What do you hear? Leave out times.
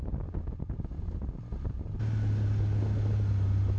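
Arctic Cat Wildcat XX side-by-side's engine running as it is driven, heard from inside the cab, with many short knocks over the ground.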